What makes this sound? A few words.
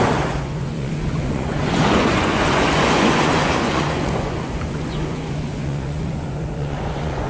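waves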